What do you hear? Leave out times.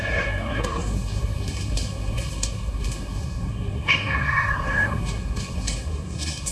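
Domestic cat meowing.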